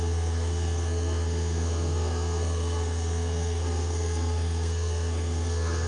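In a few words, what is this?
3D printer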